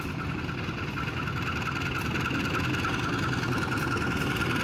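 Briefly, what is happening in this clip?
Diesel locomotive engine running as it pulls out with a works train, getting steadily louder as it approaches and passes close by. A steady high whine sits over the engine rumble.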